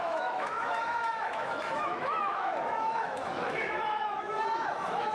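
Fight crowd shouting and calling out over one another, many voices overlapping, echoing in a large hall, with a few brief knocks among them.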